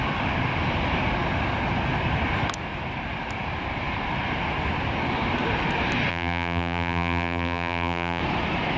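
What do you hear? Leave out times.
Jet airliner engines running loud and steady, with wind buffeting the microphone.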